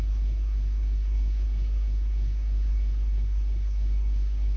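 Steady low electrical hum with a few faint higher overtones, unchanging throughout and with no other sound.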